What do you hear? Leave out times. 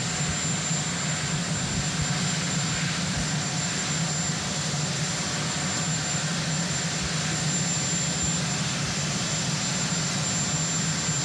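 Sikorsky VH-3D Sea King helicopter (Marine One) running on the ground, its twin turboshaft engines giving a loud, steady whine with a high, unchanging tone over a deep rotor hum.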